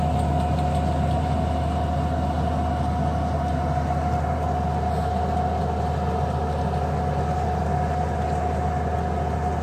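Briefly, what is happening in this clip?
Small farm tractor's engine running steadily while pulling a plastic mulch layer down the row, with a constant whine held over a low hum.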